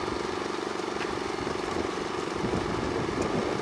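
Steady engine-like drone with a buzzing hum from radio-controlled construction machines at work; about two and a half seconds in the pitch wobbles up and down for about a second.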